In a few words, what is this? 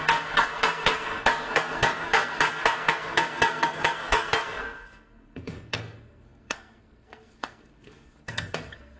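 hammer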